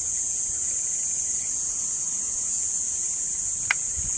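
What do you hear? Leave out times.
Steady high-pitched chorus of insects such as crickets or cicadas droning without a break.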